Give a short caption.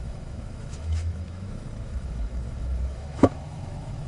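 Handling noises as a small wooden servo box is fitted into a cutout in a model aircraft's fuselage.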